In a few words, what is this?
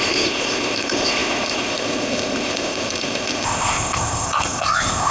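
wrench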